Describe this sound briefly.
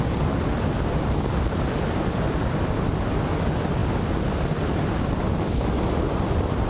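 Steady wind rush buffeting a helmet-mounted action camera's microphone while riding a motorcycle at road speed, with the Suzuki GSX-R600's engine faint beneath it.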